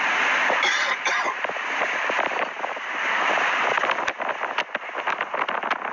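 Strong wind rushing over a phone's microphone close to a tornado, a loud steady roar that turns gusty and crackly about two-thirds of the way in.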